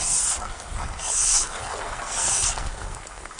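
Fly line being stripped in by hand through the rod guides, a soft hiss about once a second, over a faint low rumble of river flow.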